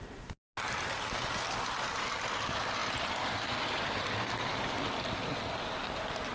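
HO-scale model train running along the track: a steady whirr of its motor and wheels on the rails. A short cut-out to silence comes just under half a second in.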